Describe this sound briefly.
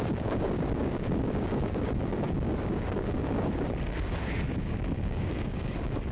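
Express passenger train running at high speed: steady rushing wind buffeting the microphone over the rumble of the coach wheels on the rails.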